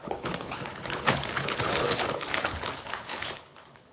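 Clear plastic zip-top bag crinkling and rustling as toiletries are pushed into it, dying down near the end.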